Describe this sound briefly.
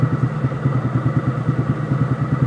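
ATV engine running steadily at an even speed, its pitch barely changing.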